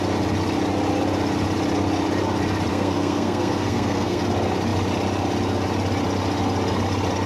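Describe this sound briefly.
Small stationary engine running steadily, driving a compost and grass chopping machine, with a constant low drone.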